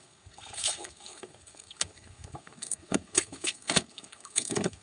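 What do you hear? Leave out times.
Water lapping and slapping against a small fishing boat's hull, with scattered knocks and clicks.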